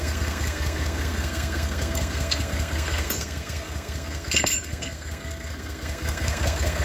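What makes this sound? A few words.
tractor engine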